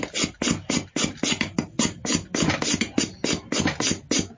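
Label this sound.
wood scraper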